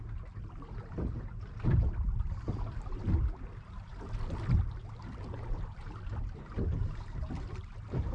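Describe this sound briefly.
Sea water slapping against the hull of a small boat.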